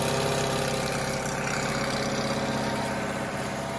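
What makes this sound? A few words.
outboard engine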